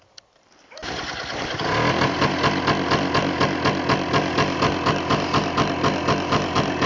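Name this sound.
ATV engine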